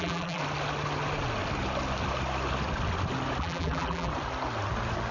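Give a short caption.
Shallow stream running over rocks: a steady rush of water.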